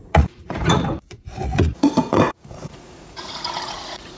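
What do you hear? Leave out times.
A string of short kitchen sounds from making iced coffee: coffee grounds poured into a cold-brew maker, glass jars and mugs clinking as they are handled, and cold-brew coffee poured over ice in glass mugs.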